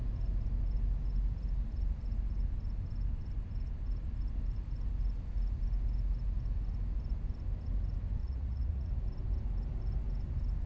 N Mission Rd, Los Angeles, CA, USA - Piggyback Yard
A current railroad yard, this large parcel is favored for a future ecological restoration.